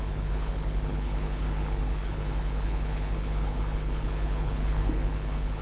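A steady low hum that runs on unchanged.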